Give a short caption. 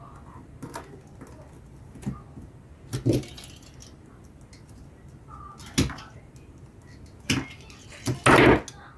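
Short clicks and rustles of rolled newspaper tubes being handled and pushed into a woven basket.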